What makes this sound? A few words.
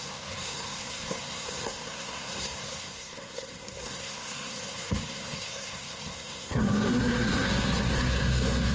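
garbage disposal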